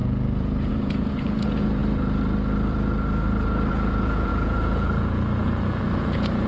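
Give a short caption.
A small boat's motor running steadily, with scattered knocks and clicks of gear being handled.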